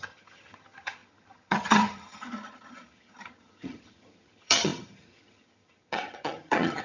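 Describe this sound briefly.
Screwdriver driving a fixing screw into the side of a washbasin pedestal: clicking, clattering and scraping of the tool in the screw head against the pedestal.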